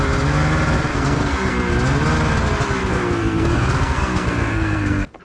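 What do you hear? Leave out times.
Ski-Doo snowmobile's two-stroke engine revving under load as the sled is driven up loading ramps, its pitch rising and falling with the throttle.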